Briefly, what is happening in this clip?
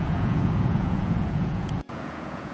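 Jet airliner's engines at takeoff thrust, a loud low rumble.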